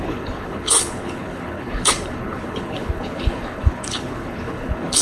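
Close-miked mouth sounds of a person chewing a mouthful of rice noodles in curry broth, with a few sharp clicks, the loudest about a second in, another about two seconds in and one near the end.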